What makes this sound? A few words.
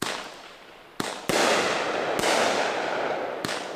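firework cake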